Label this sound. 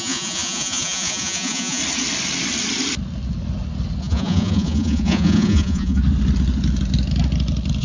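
motor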